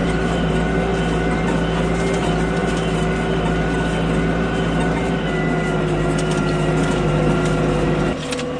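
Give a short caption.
Deutz-Fahr Agroplus 90 F tractor's diesel engine running steadily while the tractor drives.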